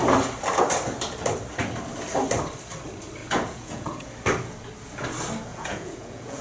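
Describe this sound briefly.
Chalk drawing straight lines on a chalkboard: a series of short, irregular scraping strokes and taps.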